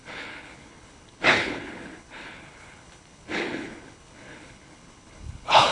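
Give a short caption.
A mountain-bike rider breathing hard just after a fall.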